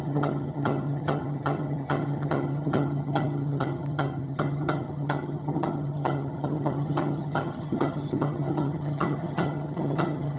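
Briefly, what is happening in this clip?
Jawa motorcycle's two-stroke single-cylinder engine idling steadily.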